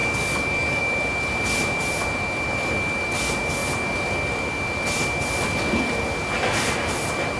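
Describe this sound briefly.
Confectionery production-line machinery running, with a steady high whine and scattered light clicks.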